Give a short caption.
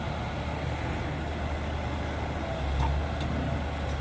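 Crawler excavator's diesel engine running steadily as the machine works and tracks.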